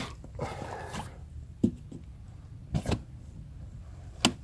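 Rustling and shuffling handling noises as a carp is turned around for its photograph, with a few short knocks and one sharp click near the end.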